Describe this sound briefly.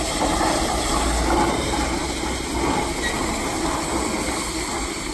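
Automatic bottle-loading turntable running: its rotating stainless steel disc carries empty plastic bottles round, and they slide and knock against each other and the guide rail in a steady clattering rustle full of small clicks.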